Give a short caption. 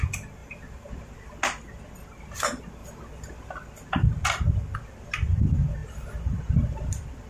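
Plastic parts of a Stihl MS250 chainsaw being handled and fitted by hand as the air filter goes on over the carburettor: irregular sharp clicks and taps.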